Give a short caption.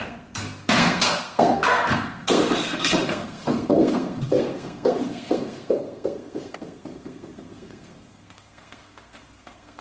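A homemade chain-reaction machine running: a run of sharp knocks and clatters as its parts strike and topple one another.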